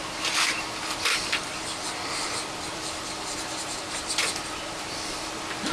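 Paintbrush loaded with acrylic paint brushing across paper in a few short, scratchy strokes: a cluster about a second in, one near the middle and one at the end. A faint steady hum runs underneath.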